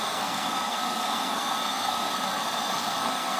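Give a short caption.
Heat gun blowing hot air to shrink heat-shrink tubing over an LED strip's soldered wire joint, a steady rush of air with a thin whine.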